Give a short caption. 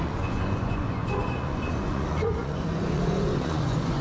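Road traffic on a busy street: vehicle engines running close by, with short car-horn toots a few times.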